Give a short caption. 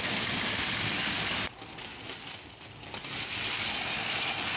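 Plarail Advance battery-powered toy Shinkansen trains running on plastic track: a steady whirring of small geared motors mixed with the rattle of wheels on the plastic rails.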